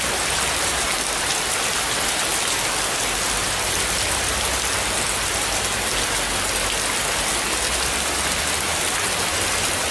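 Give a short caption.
Steady rain-like hiss with faint scattered ticks, unchanging throughout.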